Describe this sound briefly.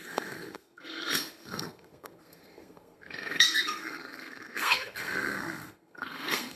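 Chihuahua growling at someone trying to pet her.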